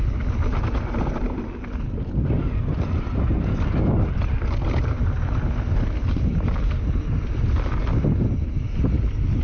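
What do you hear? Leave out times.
Wind buffeting the microphone of a mountain biker's camera while riding a trail.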